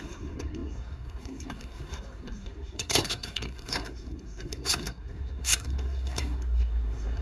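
Wooden clothes hangers clacking against each other on a clothes rail as they are pushed aside one by one: sharp clicks at irregular intervals, about one a second. A low rumble joins near the end.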